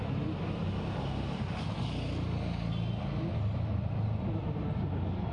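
A steady, loud low engine-like rumble runs throughout, like a motor vehicle running nearby, with faint voices now and then.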